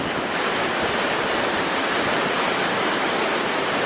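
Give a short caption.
Whitewater rapids: a big river rushing and churning over rocks, a dense, steady water noise with no letup.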